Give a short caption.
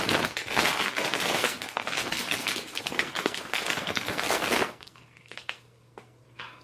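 Crinkling and crunching of a snack bag being handled and Takis rolled corn tortilla chips being chewed. It comes in two long loud stretches.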